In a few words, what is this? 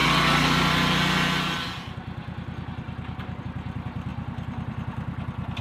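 sawmill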